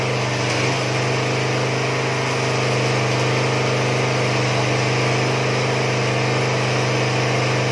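Steady low machine hum with a stack of overtones, starting abruptly at the outset and holding an even pitch throughout.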